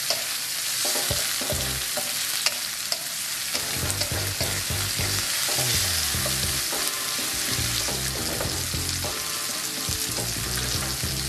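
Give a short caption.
Green bell pepper and red chili strips sizzling in hot oil in a metal wok, stirred and turned with a wooden spatula that scrapes the pan. A steady frying hiss throughout, with a few sharp clicks of the spatula against the wok.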